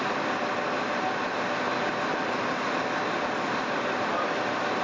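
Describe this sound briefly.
Steady, loud mechanical drone and hiss of industrial hangar background noise, unchanging, with no knocks or clanks.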